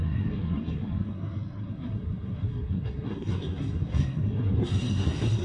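Tulloch 600 hp diesel railcar moving slowly, its diesel engine giving a steady low rumble, with a few sharp clicks from the wheels over the track. About four and a half seconds in, a high-pitched wheel squeal starts as the railcar rounds the curve.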